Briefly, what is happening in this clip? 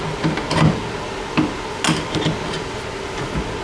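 Adjustable wrench clinking and knocking on the steel nut of a lathe's quick-change tool post as it is fitted and turned.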